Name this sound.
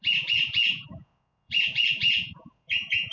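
bird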